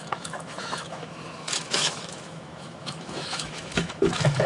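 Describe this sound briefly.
Eating sounds close to the microphone: chewing, with scattered clicks and several sharper knocks spread through.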